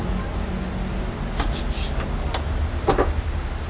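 A few light clicks over a low steady hum as a Suzuki Jimny's hood is unlatched and raised; the sharpest click comes about three seconds in.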